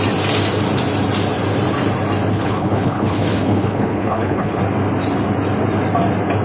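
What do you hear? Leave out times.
Hot ghee tempering with red chilli (rogan) poured from a frying pan onto spinach curry, sizzling.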